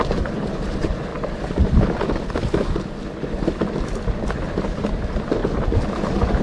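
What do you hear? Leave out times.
Mountain bike riding a rough forest dirt trail: wind noise buffeting the microphone over the rumble of the tyres, with frequent knocks and rattles from the bike.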